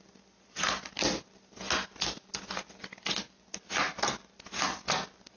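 A deck of tarot cards being shuffled by hand: a run of short, soft card snaps, about two or three a second, starting about half a second in.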